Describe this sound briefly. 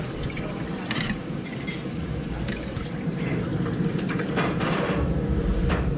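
Beef-rib broth splashing and pouring as it is ladled from a steel pot into serving bowls, with a few sharp clinks of the metal ladle against pot and bowls.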